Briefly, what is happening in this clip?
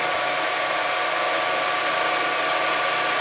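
Creality Ender 3 V2 3D printer printing at a set speed of 300 mm/s: a steady hiss of its cooling fans with a steady whine over it.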